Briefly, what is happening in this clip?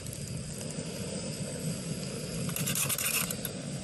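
Gas canister backpacking stove burning steadily under a small frying pan.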